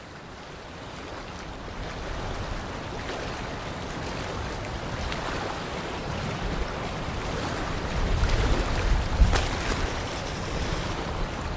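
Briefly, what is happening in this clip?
Wind rushing across open ground, fading in from near silence and building steadily.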